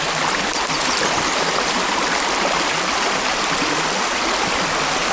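Small trout creek's water flowing steadily, with a few brief sharp clicks between a half and two seconds in.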